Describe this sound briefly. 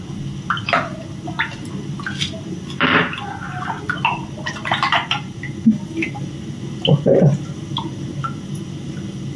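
Spoon stirring beaten egg and coconut milk in a ceramic bowl: scattered light clinks of the spoon against the bowl and small wet splashes.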